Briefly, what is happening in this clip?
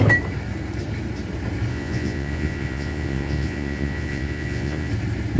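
Narrow gauge diesel locomotive engine running steadily as a short passenger train moves past.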